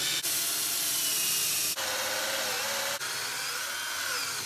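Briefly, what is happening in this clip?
Cordless drill running a hole saw through a wooden floor: a steady loud cutting noise with a motor whine that rises and sags as the saw loads up. The sound shifts abruptly a few times.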